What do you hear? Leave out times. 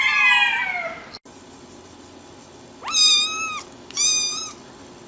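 Domestic cats meowing in three short clips. First comes a quick run of meows that slide up and down in pitch.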